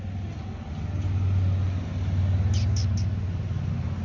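Dogs play-fighting, growling low and continuously, louder through the middle, with three short high squeaks about three seconds in.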